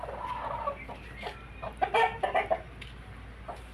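Aseel chickens clucking, with a cluster of short, sharp, louder calls about two seconds in.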